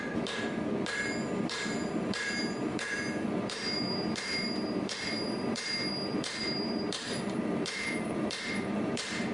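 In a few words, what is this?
hammer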